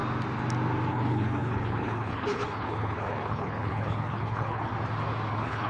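Jet airliner engine noise at an airport: a steady, loud rumble with a low hum. A faint short click comes about two and a half seconds in.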